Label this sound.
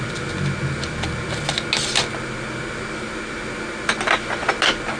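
handling clicks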